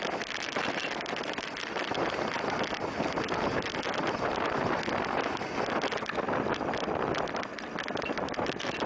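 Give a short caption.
Wind buffeting the microphone and road rattle from a vehicle moving along a street, a steady rushing noise with many small clicks.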